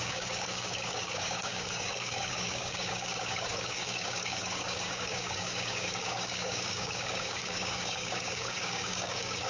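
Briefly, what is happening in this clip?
Water trickling and splashing steadily from a small rock-style garden fountain, over a faint low steady hum.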